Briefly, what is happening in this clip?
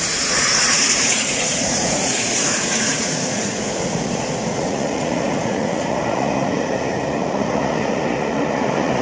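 Steam-hauled train passing close by, led by the GWR Castle-class 4-6-0 locomotive 7029 Clun Castle.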